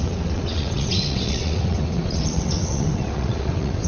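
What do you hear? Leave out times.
Small songbirds chirping and calling in quick, overlapping high notes, over a steady low rumble of background noise.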